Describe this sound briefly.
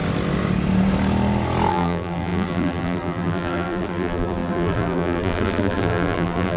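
Car engine and road noise heard from a moving vehicle, the engine's drone rising and falling in pitch as it speeds up and slows.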